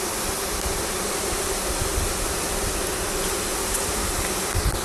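Honeybees buzzing steadily as a newly installed package of bees flies around the hive. A couple of sharp clicks come close together near the end.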